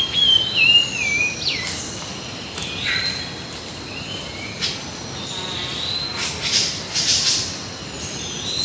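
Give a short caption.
Several birds chirping and calling over a steady background hiss, with short notes, some sliding down in pitch, overlapping throughout.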